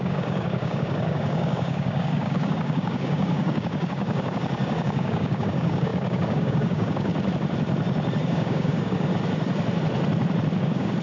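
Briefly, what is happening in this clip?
Boeing CH-47F Chinook tandem-rotor helicopter hovering low, its twin rotors and turboshaft engines giving a loud, steady, heavy rotor noise with a thin high turbine whine above it.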